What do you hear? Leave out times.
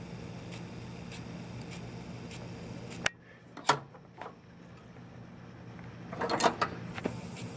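Scattered light knocks and clicks of hands and a handheld camera moving against parts in a car's engine bay, over a faint steady hum.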